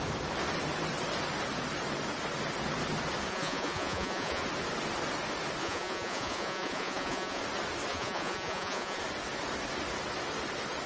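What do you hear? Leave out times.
Heavy thunderstorm: steady rain hiss.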